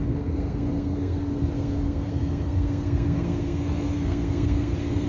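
A motorboat engine drones steadily at one pitch out on the water, over an uneven low rumble of wind on the microphone.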